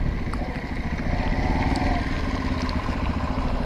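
Motorcycle engine running steadily as the bike rides along the road.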